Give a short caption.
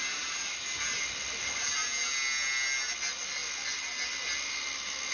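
Small angle grinder with a cutoff disc cutting through a steel rebar stub at a concrete wall: a steady, high-pitched grinding hiss over the motor's whine.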